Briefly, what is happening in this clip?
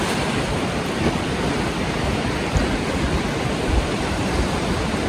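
Steady noise of sea surf and wind, with a low, gusty rumble of wind on the microphone.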